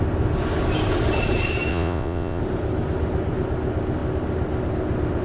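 NS DE II 186 diesel-electric railcar running with a steady humming and buzzing drone. A brief high-pitched squeal comes about a second in and is the loudest moment.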